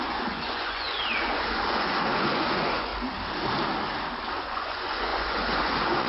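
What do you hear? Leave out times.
Road and wind noise inside a moving car's cabin, a steady rush that rises and falls in level.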